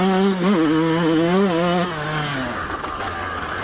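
Yamaha YZ125X 125 cc two-stroke single-cylinder dirt bike engine running at high revs, the pitch rising and dipping with the throttle. About halfway through the throttle comes off and the engine drops to a lower, quieter run.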